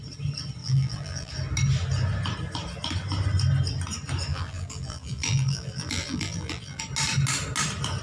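Metal tablespoon stirring glue slime in a ceramic bowl, scraping and knocking softly against the bowl with scattered sharper clinks, most of them near the end. The glue, freshly mixed with eye drops, is being stirred until it starts to clump.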